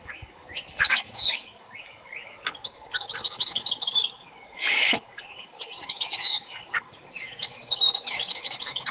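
Small songbirds chirping and singing, with two quick trilled phrases, one before the middle and one near the end. A short burst of noise comes a little past halfway.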